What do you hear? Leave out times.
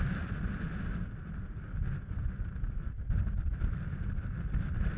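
Wind blowing across the microphone, a steady low rumble with a hiss above it.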